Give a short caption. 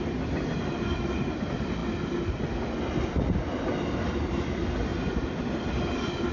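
Freight train wagons rolling past close by: a steady rumble of steel wheels on the rails, with a faint high wheel squeal wavering on top.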